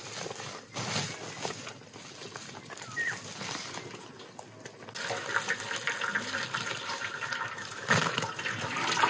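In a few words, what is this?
water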